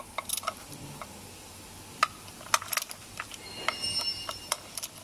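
Scattered sharp metal clicks and clinks of a ratcheting wrench tightening the bolts on an aluminium automatic-transmission valve body, with a short metallic ring about four seconds in.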